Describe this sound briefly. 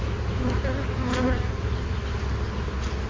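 Honey bees buzzing around an opened Langstroth hive, a steady hum.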